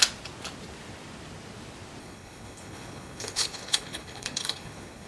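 Small sharp clicks and taps of tiny lock pins being picked out of a plastic pinning-kit tray and set into a lock cylinder's barrel while rekeying it. They come in two brief clusters, at the start and again about three and a half seconds in.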